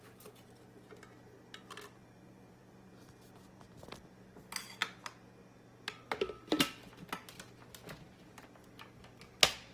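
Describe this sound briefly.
Scattered clicks and knocks from handling a glass blender jar as a paper cutout is put inside, over a faint steady low hum.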